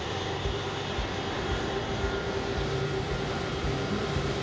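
Airbus Beluga XL's twin Rolls-Royce Trent 700 turbofans running at taxi power: a steady whine over a broad, even rush.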